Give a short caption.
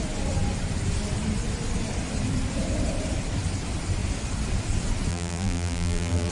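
Steady even hiss of background noise, with faint distant voices murmuring now and then.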